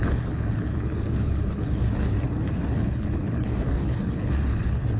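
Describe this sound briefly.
Steady low rumble of a mountain bike rolling down a dirt and gravel road, with wind buffeting the bike-mounted microphone and the tyres crunching over the surface.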